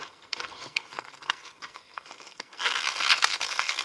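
A plastic blister pack crinkling and crackling as hands pull at it to free the toy cars, with scattered clicks at first. The crinkling gets denser and louder about three seconds in.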